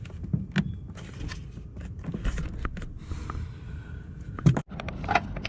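Scattered light clicks and rustles of hard plastic being handled: a car's under-hood fuse box cover being picked up and moved about, with a cluster of sharper clicks near the end.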